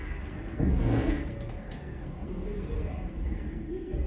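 A folded paper slip being opened by hand, with faint crinkles, over a steady low rumble. A short murmur of a woman's voice comes about a second in.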